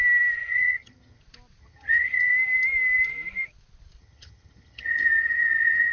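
A man whistling with his lips: three long, level notes of a second and a half or more each, with short gaps between. He is whistling to call up the wind.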